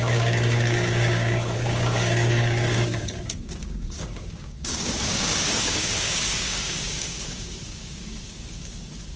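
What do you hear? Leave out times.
Small portable electric cement mixer running: the motor hums steadily while the drum tumbles wet concrete mix with a rhythmic swish.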